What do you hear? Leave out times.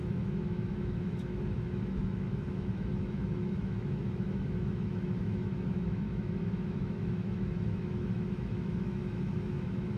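Cabin noise inside an Airbus A320neo taxiing: a steady engine hum over a low rumble.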